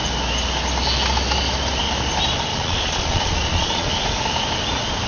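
Woodland ambience: a distant chorus of short, high chirps repeating every half second or so, over a faint low rumble that fades out about two and a half seconds in.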